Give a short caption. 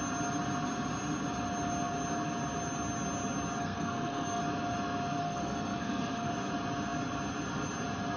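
Bagless canister vacuum cleaner running steadily, its motor giving an even rushing noise with a steady whine.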